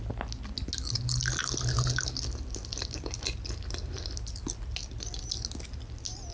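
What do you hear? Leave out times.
Close-miked chewing of a bite of fried rice wrapped in roasted seaweed, with crisp crunches.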